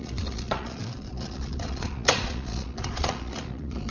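Scissors cutting construction paper: a slow, irregular series of short snips as the blades close through the paper, the sharpest about halfway through.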